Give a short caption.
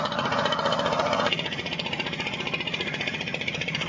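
Engine of a motorized wooden sampan running steadily as the boat crosses the river, its tone changing abruptly a few times.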